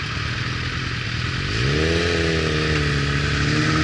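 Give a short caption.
Motorcycle engine under way.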